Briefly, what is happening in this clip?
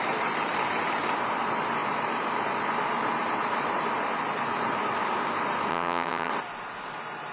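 Fire engine running steadily, its engine revved up to drive the pump that is supplying the hose lines.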